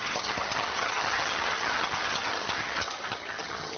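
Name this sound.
applause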